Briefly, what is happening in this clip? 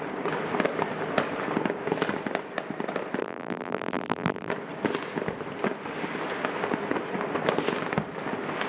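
Many fireworks going off at once, a dense, unbroken stream of overlapping bangs and crackles with no pause.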